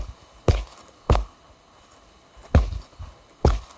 Stone Strike/Hit
hit, impact, strike, stone